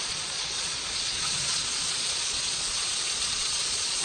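Mushrooms sizzling in the frying pan of a Trangia 27 spirit stove: a steady, even hiss.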